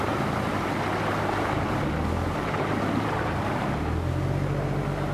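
Engine of an off-road 4x4 running at low revs as it crawls over river rocks, its note growing stronger about three and a half seconds in, over the rush of stream water.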